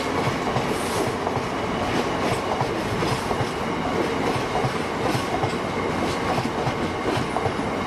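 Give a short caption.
Freight train of open box wagons rolling past at speed: a steady rumble of wheels on rail with repeated clickety-clack knocks as the wheelsets pass over rail joints.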